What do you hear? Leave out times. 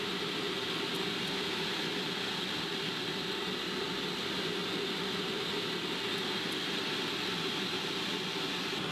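Steady, loud drone of running machinery in a submarine's auxiliary machinery room, an even blend of hum and hiss that never lets up.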